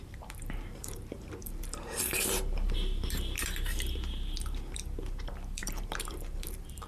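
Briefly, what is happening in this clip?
Close-up mouth sounds of a person eating sweet rice pudding from a spoon.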